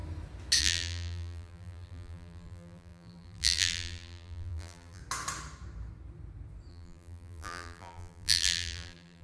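Dog-training clicker clicked four times at uneven intervals, each a sharp short click. The clicker is being loaded: each click is paired with a food treat so the puppy learns the click means a reward.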